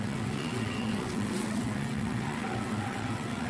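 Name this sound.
refrigerator compressor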